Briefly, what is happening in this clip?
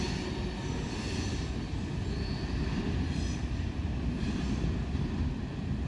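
Norfolk Southern local freight train rolling by, a steady rumble with its wheels clacking over the rail joints.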